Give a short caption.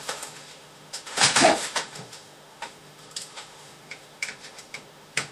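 Light clicks, taps and rustling as hands handle a laptop's copper heatsink-and-fan cooling assembly.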